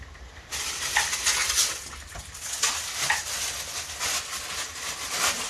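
A wood-burning kitchen stove's door is shut with a sharp clank at the very start. A hiss with scattered small clicks and crackles follows.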